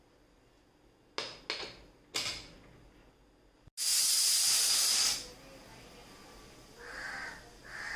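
Aluminium pressure cooker venting steam through its whistle weight, with a few short hissing puffs at first. About three and a half seconds in comes a loud, steady blast of steam lasting about a second and a half, then softer puffs. This is the cooker's whistle, the sign that it has reached full pressure; the dal is cooked for a count of these whistles.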